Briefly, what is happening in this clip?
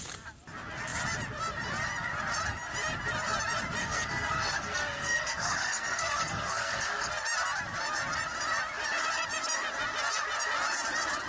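A large flock of Canada geese honking, many birds calling at once in a continuous chorus.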